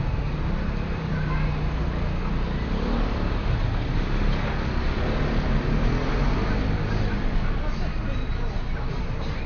Songjiang Rd., Zhongshan Dist. - soundwalk
from Minquan E. Rd. to Minsheng E. Rd., Traffic Sound, Various shops voices, Construction site sounds, Binaural recordings, Zoom H4n + Soundman OKM II